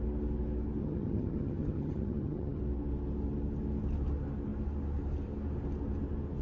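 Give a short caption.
Car cabin noise while driving: a steady engine hum over low road rumble, heard from inside the car.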